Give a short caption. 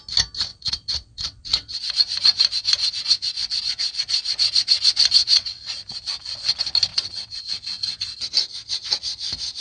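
Toothbrush scrubbing the grimy, rusty metal base of an old snap mouse trap in fast back-and-forth strokes.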